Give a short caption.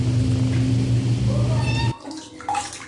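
A kitten meowing.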